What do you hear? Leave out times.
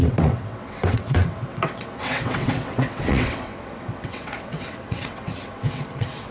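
Scraping and rubbing of hand tools and broken screen-glass fragments on a cork work mat. Scattered small clicks come through.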